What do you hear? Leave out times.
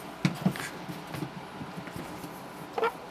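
Four-week-old Havanese puppies playing on a pad: scattered scrabbling and scuffing of small paws and bodies.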